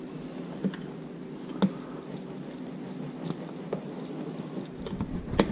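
Metal utensil stirring a fizzing ginger-ale batter in a ceramic bowl: soft scraping with a few sharp clicks of the utensil against the bowl, the loudest about one and a half seconds in and a quick cluster near the end.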